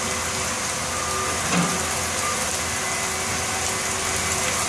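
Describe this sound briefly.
Diesel engines of a front loader and a skid-steer running as they work a debris pile, a steady hum with a few held whining tones, over the steady hiss of rain.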